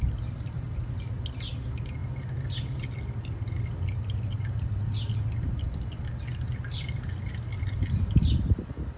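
Used motor oil seeping from a loosened spin-on oil filter and dripping into a drain pan: irregular drips about once a second over a steady low hum, with a couple of low knocks near the end.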